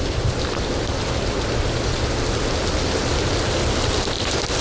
Wind in Pines with Snow and ice Falling from Trees Figuried
breeze, ice, pine, pines, snow, Trees, wind, windy